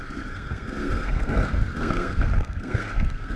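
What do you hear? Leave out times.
KTM 300 EXC two-stroke dirt bike engine under hard riding on rough ground.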